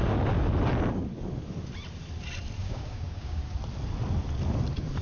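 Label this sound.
wind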